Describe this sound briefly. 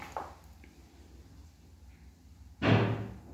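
A few soft knocks.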